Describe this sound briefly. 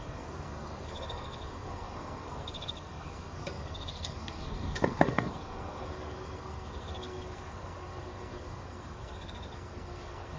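Garden ambience: small birds chirping in short repeated calls over a low steady hum.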